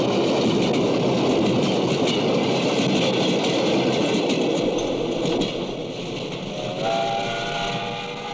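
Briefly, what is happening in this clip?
A train rumbling and clattering over a railway bridge.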